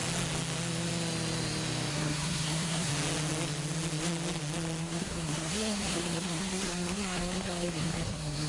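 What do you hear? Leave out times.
Quadcopter's electric motors and propellers humming in flight, heard from the GoPro on board: several close tones whose pitch shifts as the throttle changes.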